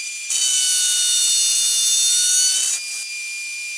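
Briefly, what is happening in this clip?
Mill-drill spindle driving an indexable carbide face mill across a 4140 steel bar to mill a flat.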